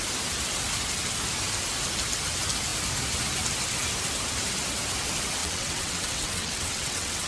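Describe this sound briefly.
Steady heavy rain hissing.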